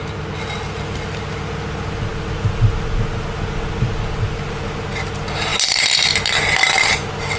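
Aluminium foil and plastic wrap around an empty paint can crinkling as the can is handled, loudest in a dense crackle of about a second and a half near the end, with softer rustles earlier. A steady low hum runs underneath throughout.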